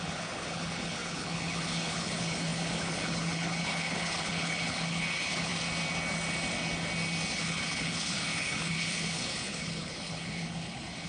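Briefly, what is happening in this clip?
Cessna Citation X business jet taxiing, its two Rolls-Royce AE3007 turbofans running at low taxi power with a steady rushing hiss and a faint high whine.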